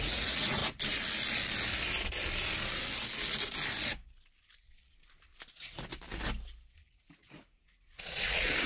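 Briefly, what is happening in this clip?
Strips of Velcro hook-and-loop fastener peeled apart one after another.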